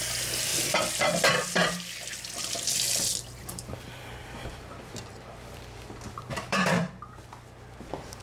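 Kitchen faucet running into a sink for about three and a half seconds, with a few sharp clatters of something knocked in the sink while it runs. Then it shuts off, and there is a single knock later on.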